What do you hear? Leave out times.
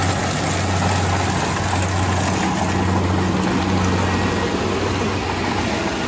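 Kubota combine harvester's diesel engine and machinery running while it cuts rice: a loud, steady drone with a low hum that pulses regularly.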